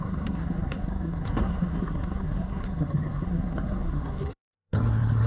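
Small outboard kicker motor running steadily at trolling speed, a low even hum with a few light clicks over it. It cuts out for a moment a little after four seconds in, then comes back louder.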